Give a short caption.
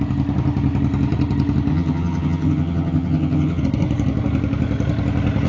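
Motorcycle engine idling steadily, a fast even firing pulse.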